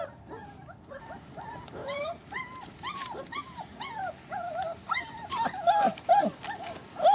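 Several four-week-old Fila Brasileiro puppies whimpering and yipping in short, rising-and-falling cries that overlap one another, growing louder and more frequent in the second half.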